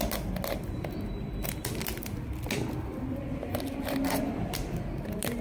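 Plastic shrink-wrap on a small cardboard box crackling as fingernails pick at it, looking for an edge to tear: a string of separate short, sharp crackles and clicks.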